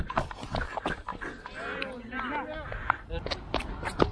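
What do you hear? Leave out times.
Footsteps of a batsman on grass and an artificial pitch, close and thudding through a helmet-mounted camera, in an irregular run of knocks, with faint voices of other players in the distance.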